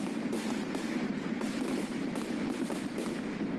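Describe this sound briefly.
Aerial fireworks going off in a rapid, unbroken barrage of bangs and crackles.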